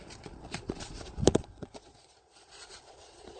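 Handling noise from cardboard boxes and papers being moved: light rustles and clicks, with one louder knock about one and a half seconds in.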